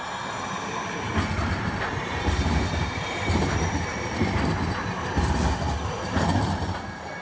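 A two-car Siemens S70 light rail train pulls away and passes close by, growing louder. From about one and a half seconds in, its wheels clatter over the rail joints in a run of heavy knocks, roughly one a second, fading near the end.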